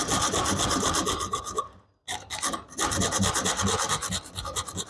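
A bare hacksaw blade, held by hand without a frame, sawing quickly back and forth through a metal piece clamped in a bench vise: a fast rasping rhythm of strokes, broken by a short pause about two seconds in. This is the final part of a slot cut.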